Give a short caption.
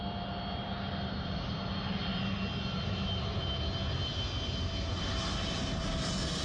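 A twin-engine widebody jet airliner on final approach with its gear down comes in low overhead. It grows steadily louder throughout: a low engine rumble with high, steady whining tones from the engines.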